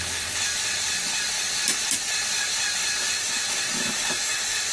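LEGO Technic Power Functions electric motor whirring steadily through the plastic gear train as it drives the model's crane, with two sharp plastic clicks close together about two seconds in.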